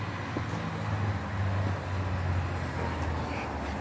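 Low, steady rumble of a motor vehicle running, with a few faint clicks.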